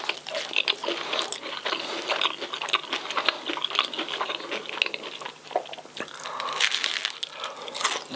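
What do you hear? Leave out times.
Close-miked crunching and chewing of crispy fried fish and chips: a steady run of crisp bites with crackly chewing between them.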